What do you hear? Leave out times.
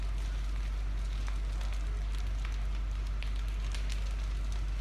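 A wooden house fire crackling and popping, with scattered sharp snaps over a steady low rumble.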